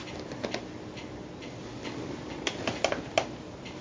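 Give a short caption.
Kitten-heel pumps grinding crumbled pineapple cake on a tile floor: faint crunching and small clicks of the heel tips against the tiles.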